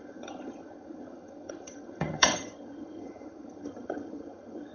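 A few sharp metallic clicks and clinks as the sewing machine is handled while the fabric is set under its presser foot; the loudest clink comes about two and a half seconds in, with fainter clicks around it.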